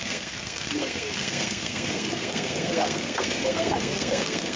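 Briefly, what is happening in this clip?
Red Star ground fountain firework spraying sparks with a steady hiss.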